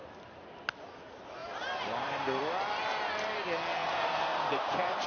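Crack of a wooden bat hitting a pitched baseball about a second in, followed by a stadium crowd's shouting that swells and stays loud as the fly ball carries.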